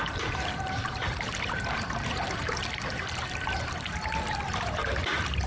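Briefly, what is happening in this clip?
Stainless steel utensils being washed by hand in a large steel basin of soapy water: water sloshing and trickling under scrubbing.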